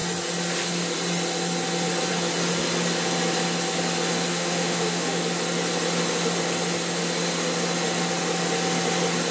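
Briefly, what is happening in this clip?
A 2006 Mazak Nexus HCN-6000-II CNC horizontal machining center running, giving a steady mechanical hum and whir with a broad hiss.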